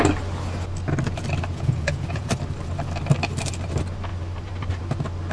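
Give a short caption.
Scattered light clicks and taps of a hand screwdriver and small metal and plastic RC truck parts being handled on a workbench.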